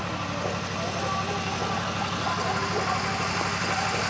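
An engine idling steadily with an even low pulse, and faint voices in the background.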